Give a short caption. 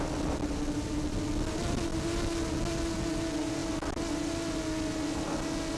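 Motor and propeller of an FPV model aircraft, heard from its onboard camera.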